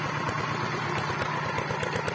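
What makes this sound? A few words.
power tiller engine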